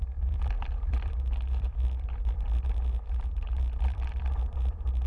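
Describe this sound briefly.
Steady, loud wind rumble on the microphone of a bike moving fast along a dirt trail, with continual rattling and knocking from the bike over bumps in the ground.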